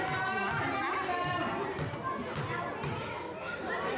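Indistinct voices of spectators and children talking and calling out, several at once, in a gymnasium, with a few short thuds.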